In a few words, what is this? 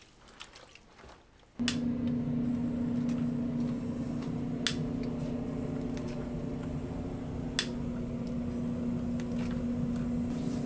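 pouring water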